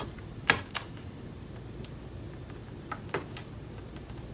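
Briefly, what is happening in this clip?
Paper and chipboard being handled and pressed into place on a work table.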